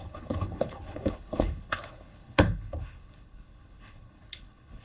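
A mixing utensil knocking against a bowl as thick, wet brownie batter is beaten by hand: a run of irregular knocks for about three seconds, then only a few faint ticks.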